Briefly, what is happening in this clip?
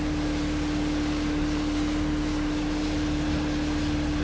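Small boat's engine running at a steady throttle: an even, one-note drone with a fainter low hum beneath it.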